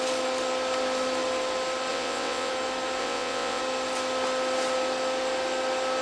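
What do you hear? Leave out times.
SIDAC-driven Tesla coil running, its spark discharge giving a steady buzzing tone over a faint hiss, with a few light ticks.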